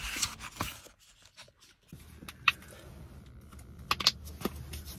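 Paper pages rustling under a hand. After a short pause comes a low steady hum, with a few sharp clicks and taps from small objects being handled.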